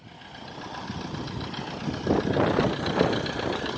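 A motor vehicle's engine rumbling, growing louder over the first two seconds and then holding steady.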